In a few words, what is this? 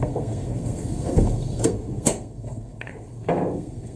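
billiard balls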